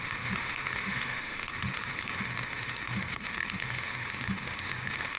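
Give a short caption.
Many raindrops ticking irregularly on a hood-mounted GoPro's waterproof housing, over a steady rush of wind and tyres on a flooded, rain-soaked road as the car drives through heavy rain.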